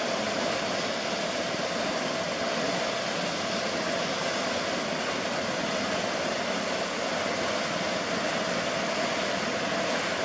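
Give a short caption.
Eurocopter EC135 P2+ helicopter running on the ground with its main rotor turning, its twin Pratt & Whitney PW206B2 turboshaft engines giving a steady whine over a constant rushing noise.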